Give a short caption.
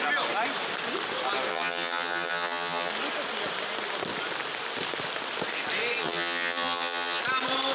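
Steady rain falling.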